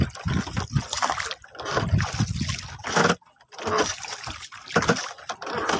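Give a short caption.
Seawater splashing and sloshing against the hull of a small wooden boat in irregular surges, with gusts of wind buffeting the microphone.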